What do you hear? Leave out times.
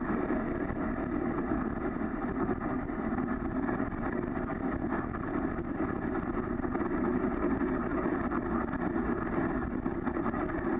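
Steady rushing noise of a dog sled running over wet snow behind a team of Siberian huskies, heard muffled through the camera's waterproof case.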